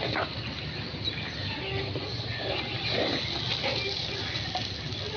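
A wooden spatula scrapes and knocks against a terracotta pot while thick, crumbly sooji halwa is stirred. There are sharp knocks just after the start and about half a second in, softer scrapes through the middle, and another knock near the end as halwa is scooped into a small clay bowl.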